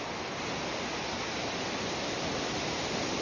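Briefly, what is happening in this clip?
Ocean surf breaking and washing onto a sandy beach.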